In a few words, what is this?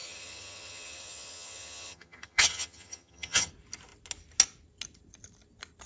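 power drill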